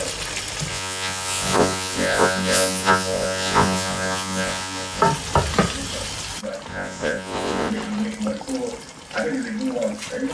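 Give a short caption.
A spoon stirring thick egusi soup in a metal pot, with a scattering of sharp knocks of the spoon against the pot over a steady sizzling hiss of the pot on the heat.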